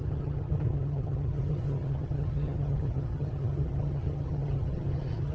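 Steady low rumble inside a tram's passenger cabin as the tram runs along the track.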